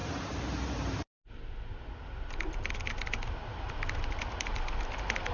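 Two runs of quick, light clicks, each lasting about a second, over a steady low rumble. The sound drops out briefly about half a second in.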